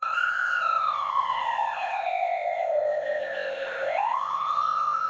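Police motorcycle siren wailing. It starts suddenly, falls slowly in pitch for about four seconds, then rises back up near the end.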